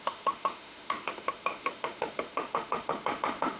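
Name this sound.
knocking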